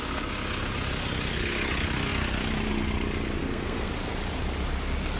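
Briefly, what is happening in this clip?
Street traffic: motor vehicles running and passing on the road.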